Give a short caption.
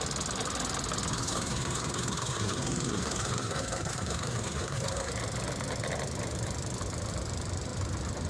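Miniature model trains running on a garden railway: wheels rattling and clicking over the track, with a high hiss.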